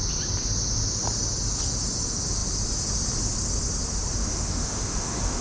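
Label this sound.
cicadas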